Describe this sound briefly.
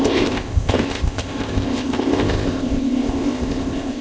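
Specialized Stumpjumper FSR mountain bike rolling down a dirt trail: a low rumble of tyres over the ground with a constant rattling clatter of chain slap.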